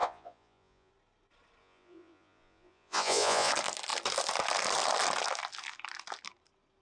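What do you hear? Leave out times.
A car tyre rolling over and crushing objects one after another, with clusters of sharp cracks and snaps and two longer stretches of dense crunching. The items include a plastic dustpan, a cardboard gift box and a heap of round green fruits.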